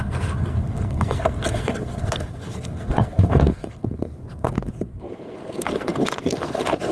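Scattered light clicks and knocks, then soft rustling, from handling and movement around a car's cargo area.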